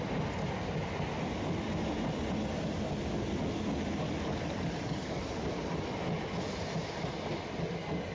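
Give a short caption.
First Capital Connect Class 319 electric multiple unit running through the station on the near track.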